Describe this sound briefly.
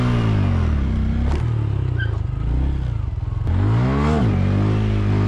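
Small motorcycle engine under way at low speed.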